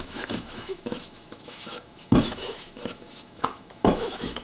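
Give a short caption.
Wooden rolling pin rolling chive-pancake dough flat on a floured wooden board: soft rolling and rubbing sounds with several sharp wooden knocks spread through.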